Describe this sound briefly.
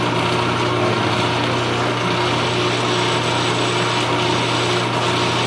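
Drill press motor running steadily with a constant hum while its bit is fed down into a wooden block.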